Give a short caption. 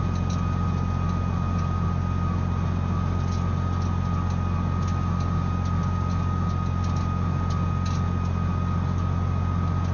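Allis Chalmers 5050 tractor's three-cylinder diesel running steadily while driving a 6-foot Woods Brushbull rotary cutter, with a steady high whine over the engine.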